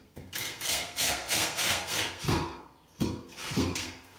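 Quick back-and-forth scraping strokes, about four a second, as a shower enclosure's frame is worked at its base during fitting, followed by two louder knocks.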